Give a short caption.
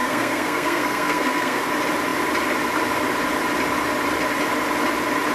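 Metalworking machine tool running steadily, a constant motor whine with a hiss underneath, as it takes a cut on a motorcycle cylinder part.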